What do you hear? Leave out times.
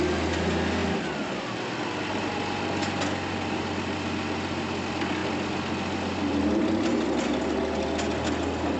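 Farm tractor engine running while the tractor is driven, heard from the driver's seat.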